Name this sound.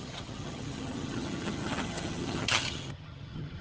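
baseball bat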